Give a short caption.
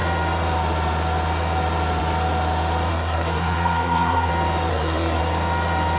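Oliver 77 tractor engine running steadily under load while pulling a plow through the soil.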